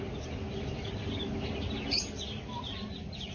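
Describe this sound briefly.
A flock of budgerigars and other small aviary birds chirping and chattering continuously, many short high calls overlapping.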